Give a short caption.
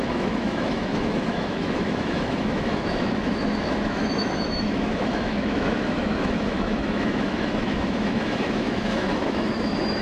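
Freight train of covered hopper cars rolling past at close range: a steady, dense rumble and clatter of steel wheels on rail.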